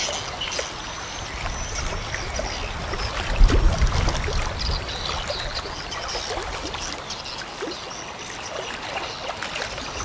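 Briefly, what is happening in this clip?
Riverbank ambience: a steady rush of water.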